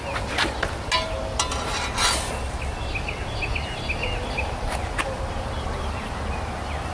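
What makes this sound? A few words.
sword clash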